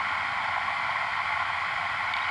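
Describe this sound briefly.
Steady hiss of an underwater recording, heard through a camera's waterproof housing, with a few faint clicks now and then.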